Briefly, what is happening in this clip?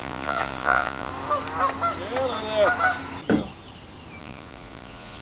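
Geese honking over and over, the calls overlapping, above a steady low hum.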